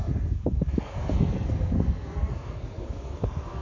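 Gusty wind buffeting the microphone: a low, uneven rumble with irregular thumps.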